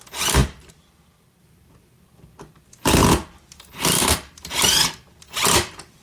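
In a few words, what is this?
cordless drill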